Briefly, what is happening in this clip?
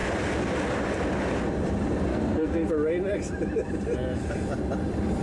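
Douglas DC-7's Wright R-3350 radial piston engines running at low power while taxiing, a steady low throb heard inside the cockpit.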